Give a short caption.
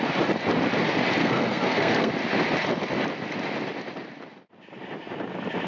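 Steady running noise of the Amrit Bharat Express at speed, heard from an open door.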